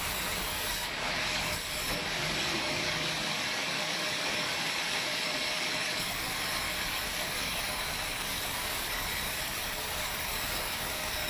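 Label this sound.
band saw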